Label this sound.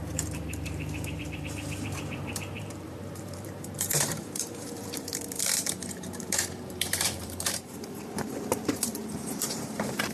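clicks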